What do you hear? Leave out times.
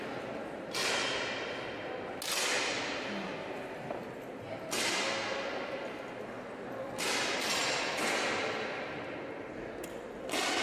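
10 m match air pistols firing: about twenty sharp shots at irregular intervals, several shooters firing one after another. Each shot has a short reverberant tail from a large hall.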